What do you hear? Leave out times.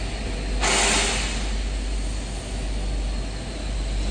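EVERLIFT CQD15K electric reach truck at work: a steady high electric whine over a low hum.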